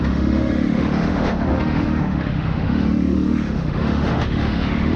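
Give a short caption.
Dirt bike engine running along a rough trail.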